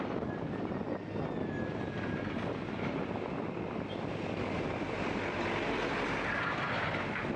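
Case backhoe loader's diesel engine working as the bucket digs, mixed with vehicles passing on the road; it grows a little louder near the end.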